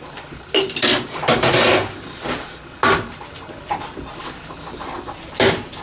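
A short rattling clatter of hard objects about half a second in, then two single sharp clinks or knocks, one near the middle and one near the end.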